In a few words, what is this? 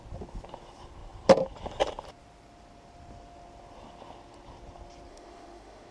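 knocks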